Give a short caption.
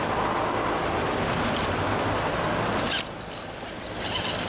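Radio-controlled rock crawler's electric motor and gear drivetrain running under load as it climbs a rock.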